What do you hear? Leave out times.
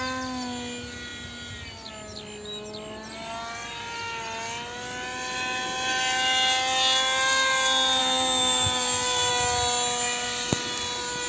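Electric RC jet model's 2217 2200kV brushless motor and 6×5.3-inch pusher propeller buzzing in flight: a steady whine whose pitch dips and climbs again a few times.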